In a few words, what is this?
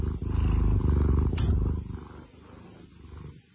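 cat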